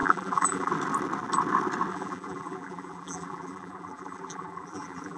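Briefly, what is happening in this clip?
Rocket motor exhaust noise from a launch: a rough, fluctuating crackle.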